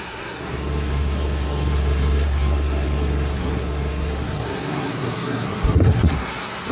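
2002 Patton U2-1487 high-velocity fan running steadily: a constant motor hum under a low rumble of its airflow buffeting the microphone. A few loud thumps come about five and a half seconds in.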